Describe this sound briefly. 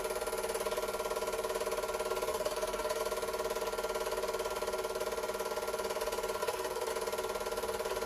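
Super 8 film projector running: a steady mechanical hum with several fixed tones, unchanging throughout.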